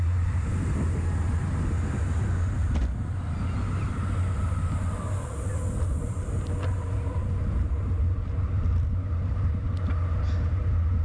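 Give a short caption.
Wind rushing over the microphone of a camera on a moving bicycle, with a steady low rumble throughout.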